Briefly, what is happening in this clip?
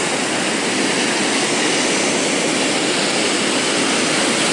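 Ocean surf breaking and washing against a rock seawall: a steady rushing hiss of waves.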